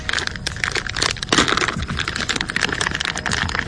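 Clear plastic bag of soft-plastic fishing baits being handled and opened, its film crinkling in a dense run of sharp crackles.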